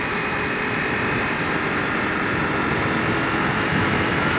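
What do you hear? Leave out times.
Motorcycle engine running under way, heard from a camera mounted on the bike, with wind and road noise; the engine note slowly rises and falls with the throttle.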